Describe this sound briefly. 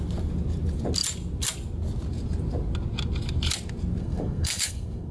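A stainless Colt Gold Cup 1911 in .45 ACP being handled and loaded: several sharp metal clicks and clacks, some in quick pairs, as a magazine is seated and the pistol is worked.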